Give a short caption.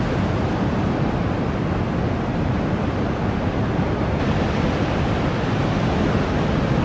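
Big 7–9 ft ocean surf breaking and washing in: a steady rush of wave noise that swells and eases slightly.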